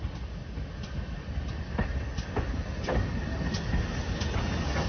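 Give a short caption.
Steam train moving slowly along the platform with a low rumble and a run of sharp clicks and knocks that come quicker and louder as it goes.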